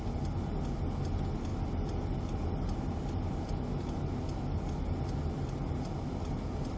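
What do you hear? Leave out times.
Car interior noise while driving.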